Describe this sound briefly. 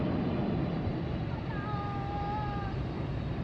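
Boeing 777-300ER's GE90 jet engines on final approach: a steady rumble that grows louder, swelling as the airliner flies past and touches down.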